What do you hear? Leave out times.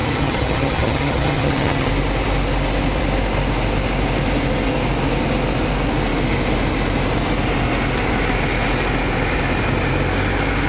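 Light aircraft's engine and propeller droning steadily, heard from inside the cockpit.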